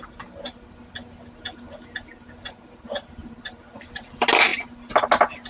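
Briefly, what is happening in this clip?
Sparse clicks and taps from hands and small tools handling a circuit board on a workbench, over a faint steady hum.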